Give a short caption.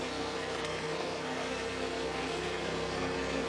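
Steady drone of a running motor with several held tones, unchanging throughout.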